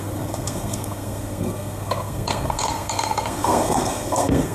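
Light clicks and ticks of a caulking gun being worked as silicone sealant is run along the bottom of a door's glazing, starting about two seconds in after a faint steady hum, with one sharper knock near the end.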